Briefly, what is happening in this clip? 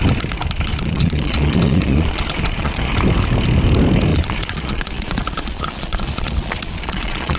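Mountain bike riding down a dirt trail: a steady low rumble of tyres and rushing air on the microphone, with rapid fine rattling clicks from the bike over rough ground.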